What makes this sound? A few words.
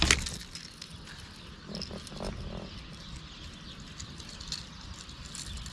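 fishing rod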